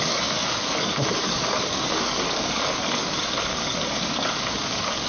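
Hot oil sizzling steadily as pieces of bone-cut pike conger (hamo) deep-fry, with a few faint crackles.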